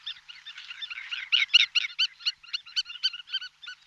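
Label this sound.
squeaking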